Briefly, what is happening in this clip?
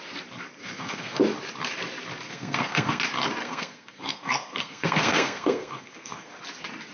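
Pot-bellied pig snuffling as it noses and shoves a cardboard box, the cardboard scraping and knocking in irregular bursts.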